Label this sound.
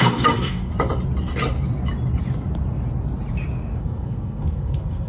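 clatter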